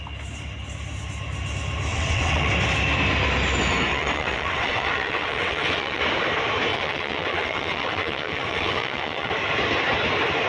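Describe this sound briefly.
WDP4D diesel locomotive (16-cylinder EMD two-stroke) approaching and passing at speed.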